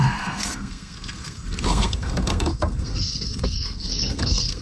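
Light clicks, knocks and rubbing of a gloved hand working a fuel-tank hose connection under a C6 Corvette Z06, with sharper clicks about half a second and two seconds in.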